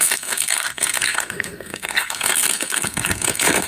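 Foil wrapper of a Magic: The Gathering draft booster pack crinkling and tearing as it is ripped open by hand, in irregular crackles.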